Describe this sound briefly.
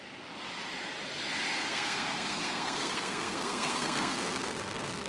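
F-35 fighter jet's engine running at full power on its takeoff roll, afterburner lit.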